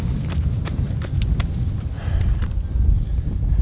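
Running footsteps slapping on asphalt about three times a second, slowing to a stop after about a second and a half, over a steady low rumble of wind on the microphone.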